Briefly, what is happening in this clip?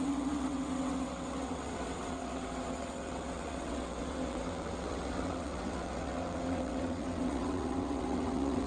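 Diesel engines of loaded light dump trucks pulling up a steep grade. The first truck's deep engine note rises slowly in pitch.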